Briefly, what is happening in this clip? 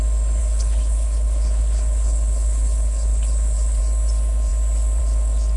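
Steady high-pitched chirring of insects in the bush, over a constant low hum.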